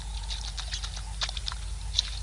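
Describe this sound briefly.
Wild birds calling.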